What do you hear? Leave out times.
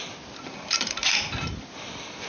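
Light metal clicks and clinks as a valve spring compressor and a small pick work on an aluminium outboard cylinder head, taking out valve keepers and valves.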